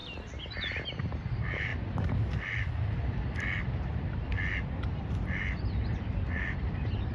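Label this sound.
duck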